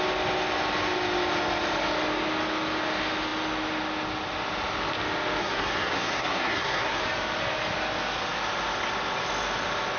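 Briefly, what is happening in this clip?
Liebherr HS 875 crawler crane's diesel engine running under load, a steady hum of several tones.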